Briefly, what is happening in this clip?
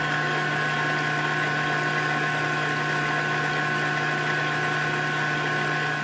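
Electric hand mixer running steadily as it beats milk and cream.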